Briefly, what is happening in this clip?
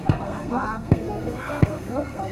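Volleyball struck by hand during a rally.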